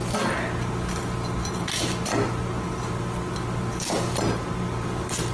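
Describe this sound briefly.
Kitchen knife slicing green peppers on a plastic cutting board: about six separate cuts, each a sharp tap of the blade against the board, at an uneven pace.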